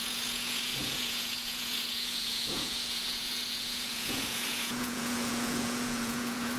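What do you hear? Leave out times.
Steady hissing noise over a low, even motor hum.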